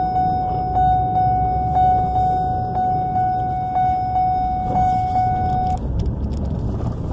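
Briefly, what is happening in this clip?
Vehicle driving, heard from inside the cab: a steady engine and road rumble with light rattles and clicks.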